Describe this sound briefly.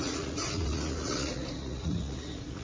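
Steel spoon stirring thickened soup in a steel pan, a faint wet scraping with a few light clinks of spoon against the pan.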